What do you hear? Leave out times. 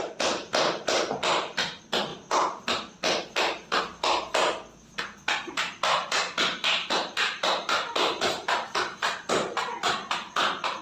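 A ball of paratha dough slapped back and forth between the palms to flatten it by hand.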